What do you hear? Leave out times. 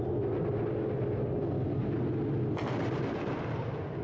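Loud, steady rumbling roar of a jet warplane overhead.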